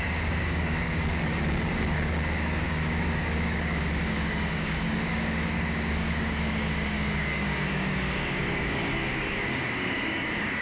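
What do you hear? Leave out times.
Small quadcopter's electric motors and propellers buzzing loudly right at the onboard camera's microphone in flight, a steady high whine over a lower hum.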